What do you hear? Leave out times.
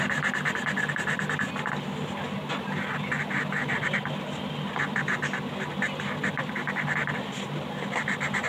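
Colored pencil scratching on paper in quick back-and-forth shading strokes.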